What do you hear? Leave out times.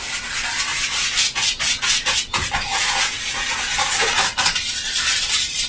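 A wide bristle paintbrush scrubbing oil paint onto a stretched canvas in quick, repeated rubbing strokes.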